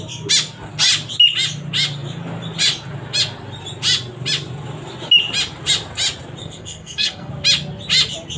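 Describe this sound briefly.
Fledgling white-breasted woodswallows giving short, harsh begging calls over and over while being hand-fed.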